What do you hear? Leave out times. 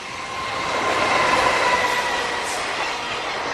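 JR Freight container train passing at speed.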